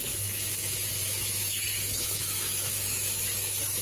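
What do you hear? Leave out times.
Water running from a tap.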